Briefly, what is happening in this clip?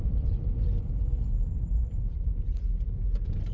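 Car engine running with a heavy, steady road rumble.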